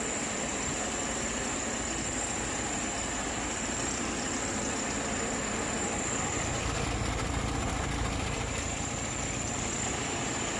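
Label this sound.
diesel engine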